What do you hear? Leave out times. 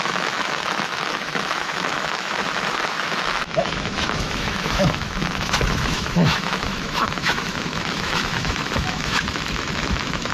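Steady rain falling, with a scatter of individual drops striking close by.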